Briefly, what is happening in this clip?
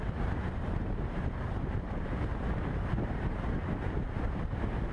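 Steady wind rush on a motorcycle-mounted camera's microphone at highway speed, with the motorcycle's running and road noise underneath.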